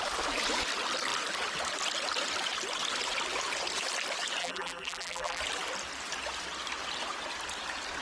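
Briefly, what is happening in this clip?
Shallow river water running steadily over a stony riffle.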